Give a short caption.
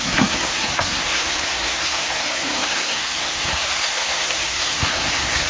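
Steady light rain falling.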